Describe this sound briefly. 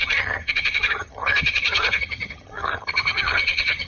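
Chorus of European green frogs (water frogs) calling, several calls overlapping.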